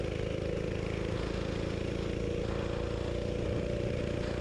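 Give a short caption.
Realtree RT200 mini bike's 196cc single-cylinder four-stroke engine running steadily at high revs under way. It has a Go Power Sports stage 1 kit, a custom exhaust and its governor spring zip-tied.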